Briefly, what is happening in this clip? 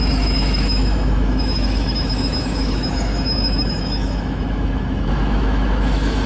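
CrossCountry Voyager diesel train running along the platform line with a steady rumble.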